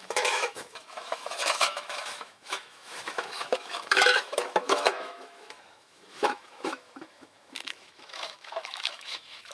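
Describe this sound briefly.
A metal eating utensil clinking and scraping against camp cookware in irregular strokes.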